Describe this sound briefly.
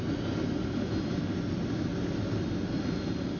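Jet airliner cabin noise on final approach: a steady low rush of engines and airflow with a high engine whine.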